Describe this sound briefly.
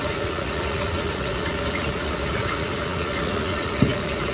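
Mansfield toilet tank refilling through its fill valve: a steady hiss of water running into the tank.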